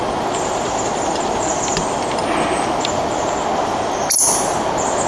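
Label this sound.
ambience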